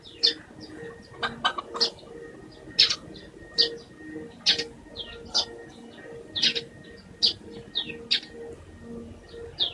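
A hen pecking grain feed from a bare palm: sharp beak clicks on the grain and hand, irregular, about one or two a second, with a faint steady tone underneath.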